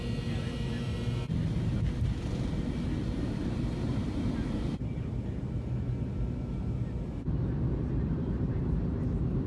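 Jet airliner cabin noise: engines and airflow running steadily, heard in several short clips joined by abrupt cuts, with a brief bump a little under a third of the way in.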